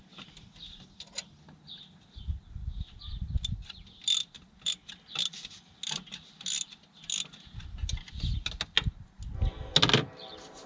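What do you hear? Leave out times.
Hand ratchet clicking in irregular runs as a long alternator mounting bolt is backed out.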